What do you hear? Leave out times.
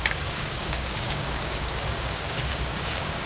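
Steady rain falling, with drops ticking on a surface.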